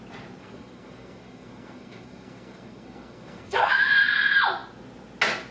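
A woman's sudden yelp, about a second long, then a brief second outburst. It is her reaction to splashing the hot sauce out of the pan onto the stove element.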